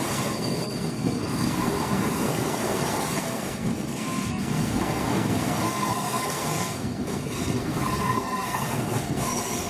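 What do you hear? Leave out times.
ICE 3 high-speed train rolling slowly past along the platform: a steady loud rumble of wheels on rail, with high, thin wheel squeals that come and go.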